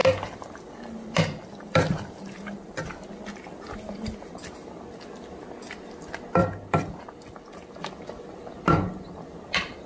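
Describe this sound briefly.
Wooden spoon stirring a pot of mung bean and vegetable soup, knocking against the metal pot with sharp clacks, several in quick pairs, over soft sloshing of the soup.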